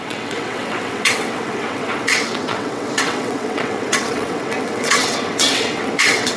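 Metal spatula clanking and scraping against a large wok while hard vegetables are stir-fried. There is a sharp knock about once a second, over a steady low rushing noise.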